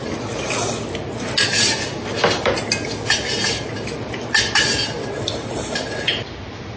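Metal chopsticks and tableware clinking against a stainless-steel noodle bowl and dishes: a series of sharp, separate clinks, several with a short metallic ring.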